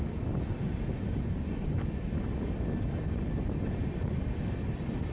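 LHB passenger coach running along the track at speed: a steady, loud rumble of wheels on rail, with a few faint clicks.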